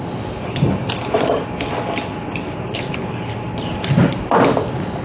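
A metal fork scraping and tapping against a glass bowl while mashing soft goat cheese: a string of faint light taps, with one louder clink about four and a half seconds in.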